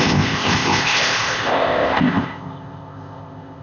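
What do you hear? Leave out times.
Tow truck at work: its engine running loud with repeated sharp metallic clanks.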